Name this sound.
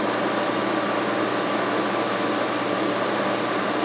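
milling machine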